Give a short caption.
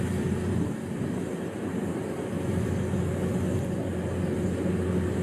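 Kubota DC-93 combine harvester cutting and threshing rice: its diesel engine and threshing gear run steadily with a constant rattle, a low hum and a thin steady whine.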